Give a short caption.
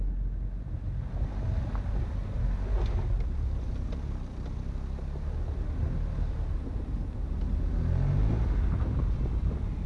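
Steady low rumble of a 2003 Subaru Forester driving down a rough, snow-covered track, picked up by a camera mounted on the outside of the car.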